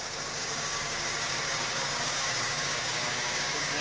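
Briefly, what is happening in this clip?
Urban street traffic.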